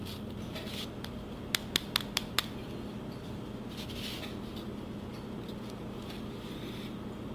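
Small handling sounds from dry-pigment weathering with a hobby brush: five quick sharp taps about one and a half to two and a half seconds in, a fifth of a second apart, with soft scratchy brushing before and after.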